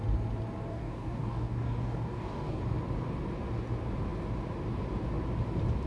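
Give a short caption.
In-cabin road and tyre noise of a Hyundai Ioniq Electric driving, with no engine sound.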